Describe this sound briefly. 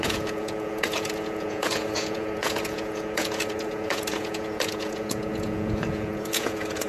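A clamped Bosch electric drill runs steadily, spinning a sanding pad that a knife blade is held against.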